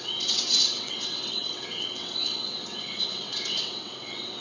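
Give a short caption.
A small dog scrabbling and pouncing on a hard tiled floor while batting an air-filled balloon about, with scattered scuffs, rustles and light bumps.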